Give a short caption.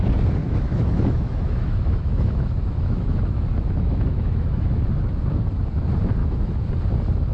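Steady wind and road noise of a car being driven, the wind buffeting the microphone.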